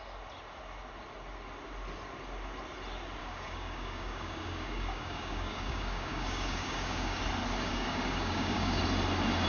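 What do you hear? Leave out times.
South Western Railway Class 159 diesel multiple unit (two units coupled) arriving and slowing alongside the platform: a low diesel engine drone with rumble from the wheels, growing steadily louder as the train draws in and passes.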